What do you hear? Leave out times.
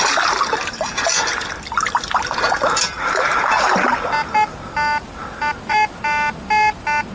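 Water splashing and sloshing in several bursts as someone wades and scoops in a lake's shallows. Between the splashes a metal detector gives a string of short, evenly repeated pitched beeps.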